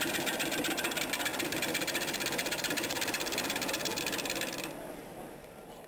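Wood lathe spinning an off-centre mounted wooden bowl blank while a hand gouge cuts into it: a loud, rapid rhythmic chatter of tool on wood over the running machine. It fades out near the end.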